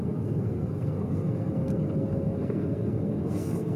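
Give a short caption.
Steady road and tyre rumble with a low engine hum, heard from inside the cabin of a 2020 Skoda Superb driving along, with a faint steady whine over the rumble.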